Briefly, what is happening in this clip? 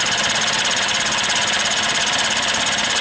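Trike's aircraft engine being turned over by its electric starter with the ignition held off at the kill switch, so it spins without firing: a steady cranking sound after an oil change.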